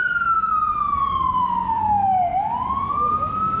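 Fire truck siren wailing loudly. Its pitch falls slowly for about two and a half seconds, then climbs again.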